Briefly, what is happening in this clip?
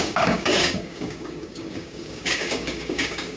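Kitchen utensils and dishes clattering.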